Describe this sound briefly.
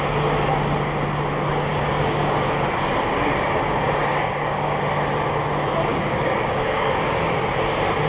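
Airbus A319-112 jet engines (CFM56) at takeoff power during the takeoff roll and climb-out: a steady roar with a low, even hum under it.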